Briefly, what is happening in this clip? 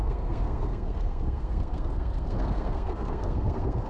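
Electric bike riding over a rough dirt trail: a steady rumble and rattle of tyres and frame over rocks, peppered with clicks and knocks, with wind buffeting the microphone.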